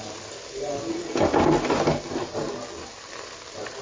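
Crinkle-cut french fries in a deep-fryer basket, the hot oil giving a faint, steady sizzle as they finish cooking. A brief louder sound cuts in about one and a half seconds in.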